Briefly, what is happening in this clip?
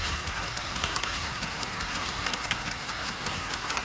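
HO-scale model train running on KATO Unitrack.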